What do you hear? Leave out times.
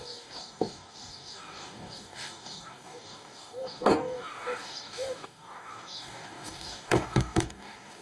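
Birds calling, with short arched calls and a rapid series of high chirps.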